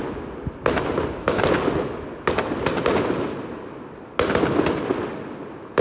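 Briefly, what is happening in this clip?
Aerial fireworks going off in a rapid string.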